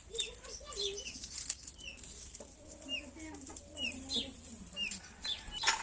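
Chickens: a hen clucking in low wavering notes while short, high, falling peeps repeat about twice a second. A single sharp knock stands out about five and a half seconds in.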